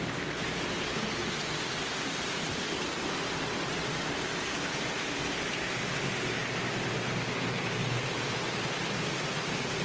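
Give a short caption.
Lionel model trains running on their three-rail track: a steady, even rumble of wheels and motors with no break.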